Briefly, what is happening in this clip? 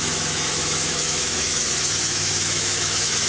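Ferrari 95RS tractor's Lombardini diesel engine running steadily.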